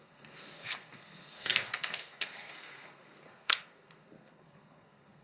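Paper pattern and tape measure handled on a table while the curve is marked: rustling and scratching with several sharp taps, loudest about one and a half seconds in, and a single sharp click about three and a half seconds in.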